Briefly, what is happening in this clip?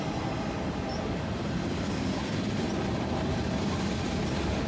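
Freight cars of a passing train rolling by.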